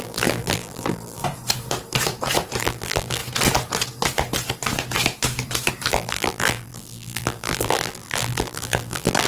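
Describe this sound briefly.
A deck of oracle cards being shuffled from hand to hand, the cards slipping and snapping against each other in quick, irregular clicks.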